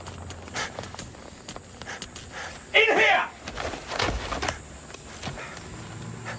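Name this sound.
voice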